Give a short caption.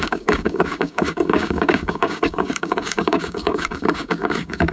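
Small metal hardware and a screwdriver handled on a wooden plank floor while a metal hinge is fitted to a floor hatch. Scattered knocks and taps come first.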